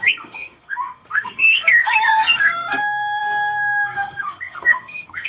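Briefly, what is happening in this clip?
White-rumped shama (Nias murai batu) singing.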